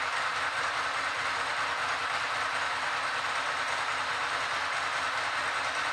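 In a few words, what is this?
motorcycle engine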